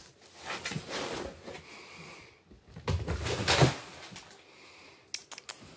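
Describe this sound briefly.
A cat playing close by.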